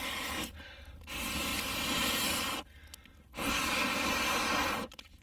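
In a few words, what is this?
fire bellows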